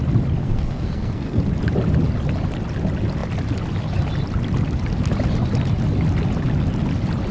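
A shallow mountain stream running over rocks, a steady rushing of water.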